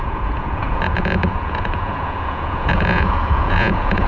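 Motorcycle engine running on the move, with a steady rumble that grows stronger near the end, and short bursts of hiss from wind.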